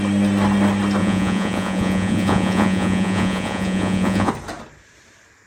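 Arçelik 7103 Y front-loading washing machine tumbling its drum: a steady motor hum with wet clothes and water sloshing and slapping, which winds down and stops about four and a half seconds in as the wash tumble ends before the intermediate spin. A single brief click follows near the end.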